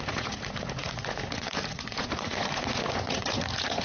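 A shiny foil-lined plastic cotton candy bag (Charms Fluffy Stuff) crinkling and crackling in the hands as it is pulled open, with many quick, irregular crackles.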